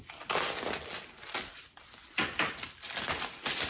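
Clear plastic packaging crinkling and rustling in irregular bursts as it is handled.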